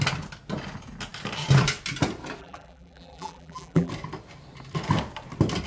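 Irregular plastic clicks, knocks and rustling as hands work the fuel lines, connectors and wiring on a fuel pump module in its tank opening. A few short, low vocal sounds come in among the clicks.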